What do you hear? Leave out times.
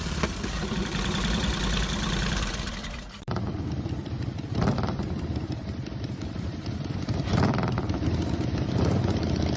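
Vintage Harley-Davidson motorcycle engine running loudly through a short open exhaust pipe.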